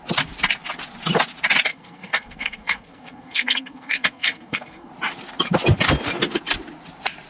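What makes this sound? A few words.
hand tools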